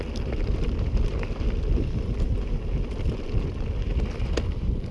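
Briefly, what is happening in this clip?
Wind buffeting the microphone over the rumble of a mountain bike rolling fast down a dirt singletrack.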